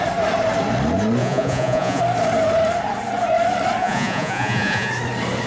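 Racing truck's diesel engine revving up sharply about a second in and held high, while its rear tyres spin and skid on wet asphalt as it drifts in circles, with a wavering tyre squeal.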